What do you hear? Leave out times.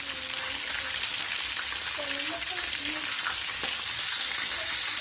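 Pieces of meat frying in oil in a metal wok.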